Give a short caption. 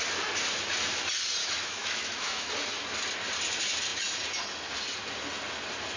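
Freight cars of a long mixed freight train (tank cars, covered hoppers, lumber flatcars) rolling past at speed. Steel wheels make a steady rushing rumble on the rail, with a clickety-clack of wheelsets.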